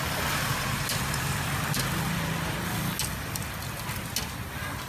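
Sliced pork grilling on a wire grill over charcoal: a handful of sharp crackles and clicks about a second apart, over a steady low rumble.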